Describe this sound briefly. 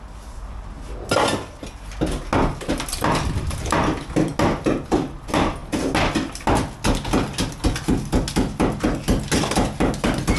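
Blockwork being broken out of a cavity wall opening.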